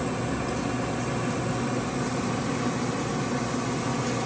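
Pit Boss Pro Series 850 pellet grill running, a steady mechanical hum as its newly replaced auger motor turns: the auger is working again after the old motor seized.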